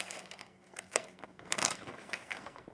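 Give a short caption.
Brown paper wrapping of a takeaway food package being unwrapped.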